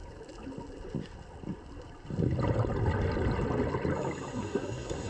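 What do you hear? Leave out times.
Scuba diver breathing through a regulator underwater.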